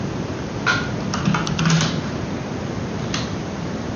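Computer keyboard keys being typed: a click about a second in, a quick run of several clicks just after, and a single click near the end, over a steady hiss.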